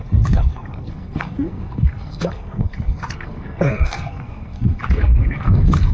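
Kayak paddle strokes in calm water: the blades dip and splash with drips about once a second, alternating sides, with water gurgling along the hull. Low rumbling bursts come and go underneath, the loudest a little past the middle.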